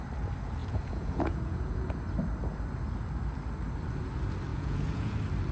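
Outdoor ambience: a steady low rumble with a couple of faint knocks about one and two seconds in.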